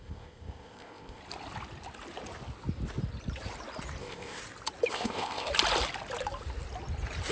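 Small waves lapping against a rocky lakeshore, with scattered soft knocks and splashes, louder about five seconds in.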